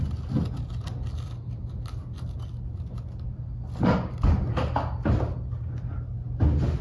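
Plastic squeeze bottle of concrete crack sealer being squeezed, its nozzle dragging along a crack in a concrete slab as the sealer squirts out: small clicks and scrapes, with a few louder crackling scrapes around three and a half to six and a half seconds in, over a faint steady low hum.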